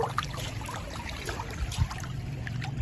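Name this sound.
lake waves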